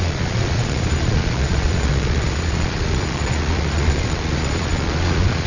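A thin, steady high insect trill that swells into short pulses a little more than once a second, over a low outdoor rumble.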